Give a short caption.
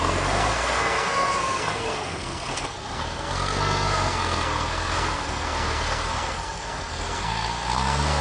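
Kubota M8540 tractor's diesel engine working under load as its front blade pushes soil, the engine note rising and falling repeatedly with the revs.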